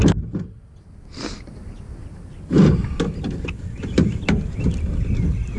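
A plastic trim tool prying at the Ford oval emblem on a plastic truck grille: a string of short plastic clicks and knocks as the tool works under the emblem, the loudest knock about two and a half seconds in, over a steady low rumble.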